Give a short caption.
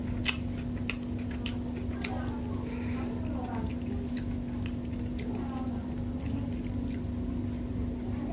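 Crickets chirring steadily in a high, even drone.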